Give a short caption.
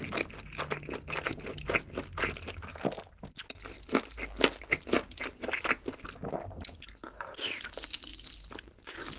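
Close-miked eating of a glazed grilled chicken leg: biting, chewing and tearing the meat.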